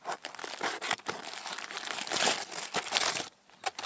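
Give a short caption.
Aluminium foil dome of a Jiffy Pop popcorn pan crinkling and tearing as it is pulled open by hand.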